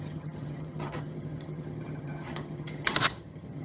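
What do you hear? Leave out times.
Steady electrical hum with a couple of brief rustling bursts.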